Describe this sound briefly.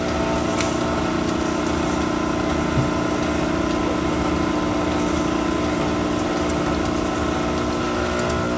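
Electric stand mixer running steadily, its motor humming as the beater mixes cake batter in a steel bowl.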